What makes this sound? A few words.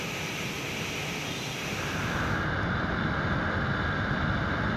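motorcycle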